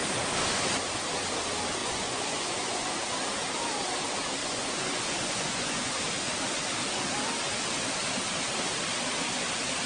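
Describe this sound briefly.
Rain-swollen forest stream rushing and splashing over rocks in a steady rush of water.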